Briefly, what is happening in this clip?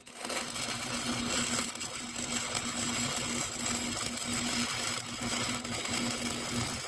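MIG welder arc crackling and sizzling as a bead is stitched along a steel mounting bracket, with the wire feed set too fast by the welder's own verdict.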